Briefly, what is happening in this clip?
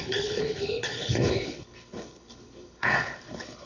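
A spoon stirring and scraping thickening chocolate sauce in a pan on the stove.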